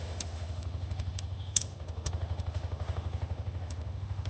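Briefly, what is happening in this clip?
Small sharp clicks and taps of a screwdriver and tweezers on an old iPhone's metal frame and screws, scattered and irregular.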